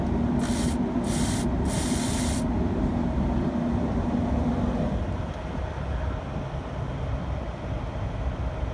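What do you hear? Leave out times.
Heavy-truck diesel engine.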